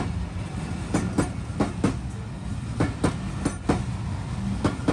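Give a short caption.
Diesel locomotive of a passenger train approaching and passing.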